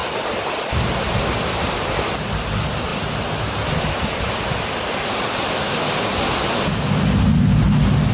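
Thunder rumbling, starting about half a second in and swelling loudest near the end, over a steady hiss of wind and surf.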